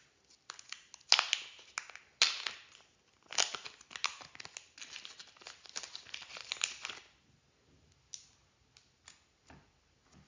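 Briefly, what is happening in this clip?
Small plastic packets crinkling and being torn open, with coloured shavings shaken out of them; the crackly rustling comes in two main spells with quieter handling between.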